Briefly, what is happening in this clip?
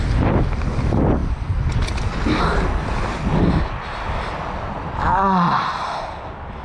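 Mountain bike riding down a dirt jump line, heard through an action camera: wind rushing over the microphone, tyres on dirt, and repeated rattles and knocks from the bike and its landings.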